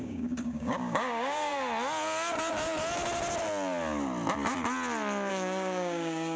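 Moto2 racing motorcycle's Triumph 765 cc three-cylinder engine revved hard, its pitch sweeping up and down again and again through a rear-tyre burnout. In the last couple of seconds the pitch falls steadily.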